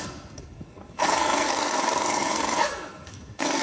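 Impact wrench running on wheel lug nuts in repeated hammering bursts of one to two seconds, each stopping abruptly and followed by a falling whine as the tool spins down.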